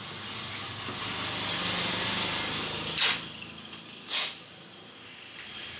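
Ricoh copier's internal motors and fans whirring steadily, swelling about two seconds in, with two sharp clacks a little over a second apart.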